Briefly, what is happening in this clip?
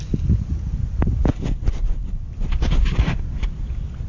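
Wind rumbling on the microphone.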